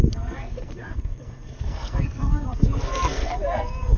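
Low rumble of wind and body movement on a chest-mounted GoPro's microphone, with indistinct voices talking throughout.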